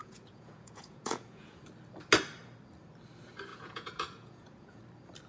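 Eating utensil clinking against a dish: two sharp clinks about a second apart, the second the loudest with a short ring, then a few lighter taps.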